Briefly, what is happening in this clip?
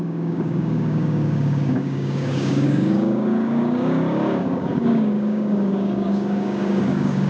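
Audi R8 on a loud aftermarket exhaust, idling steadily and revved several times, each rev sweeping the engine note up and letting it fall back to idle.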